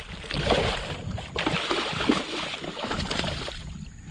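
A hooked redfish thrashing and splashing at the surface beside a kayak, a run of irregular splashes that eases off near the end.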